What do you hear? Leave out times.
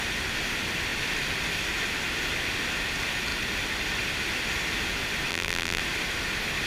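Whitewater rapids of a fast river rushing over rocks: a steady, even roar of water.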